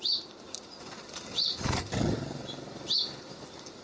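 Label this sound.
songbird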